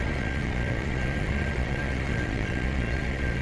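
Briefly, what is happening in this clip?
Grade-crossing bell ringing in a fast, even beat over the steady low rumble of a diesel locomotive's engine from a train on the way.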